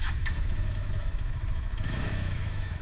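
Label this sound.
motorcycle engine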